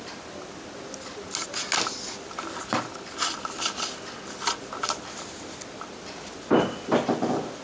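Handling sounds as a small cloth T-shirt is fitted over a plastic computer mouse: scattered light plastic clicks and brief fabric rustles, with a sharper click about three seconds in and a short cluster of rustles and taps around six and a half seconds in.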